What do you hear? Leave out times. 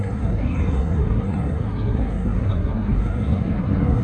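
Outdoor ambience: birds giving short, high chirps now and then over a low, steady rumble.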